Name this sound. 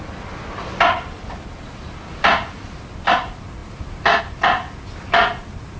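knocking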